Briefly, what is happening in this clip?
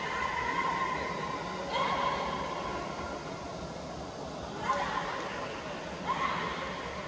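Voices over a steady background din in a bullfighting arena.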